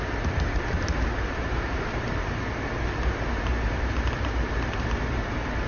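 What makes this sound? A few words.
computer keyboard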